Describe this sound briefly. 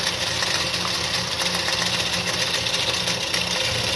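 Wilesco D141 toy live-steam engine running steadily under pressure, driving its overhead line shaft and belt-driven workshop models in a continuous, even mechanical whirr and clatter.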